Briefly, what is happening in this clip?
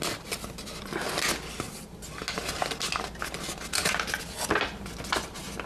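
Creased sheet of origami paper crinkling and crackling under the fingers as it is collapsed along its pre-folded creases, a run of irregular sharp snaps of uneven loudness.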